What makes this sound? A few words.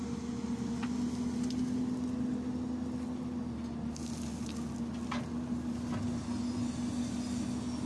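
excavator engine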